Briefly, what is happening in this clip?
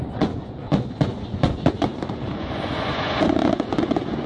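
Aerial firework shells bursting in quick succession, with a continuous run of bangs and crackling.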